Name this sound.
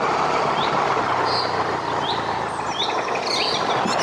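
vehicle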